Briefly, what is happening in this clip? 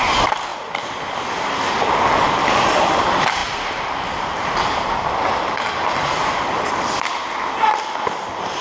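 Ice hockey skate blades gliding and scraping on the ice, close to a helmet-mounted camera, with sharp clacks of sticks and puck scattered through it.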